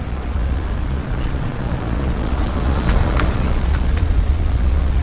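Car approaching and pulling up at the kerb: low engine and road noise growing louder, with a few short clicks a little past the middle.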